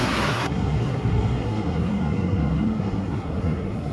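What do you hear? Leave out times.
Steady low background rumble with scattered small clicks and mouth noises of someone eating noodles with chopsticks.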